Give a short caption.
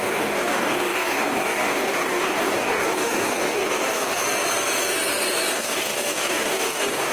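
Pegas metal-cutting bandsaw running, its blade cutting through a titanium exhaust tube at an angle for a pie-cut segment.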